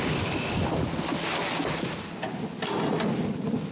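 A door being opened and entered: rustling and scraping noise, then a couple of sharp knocks about three seconds in.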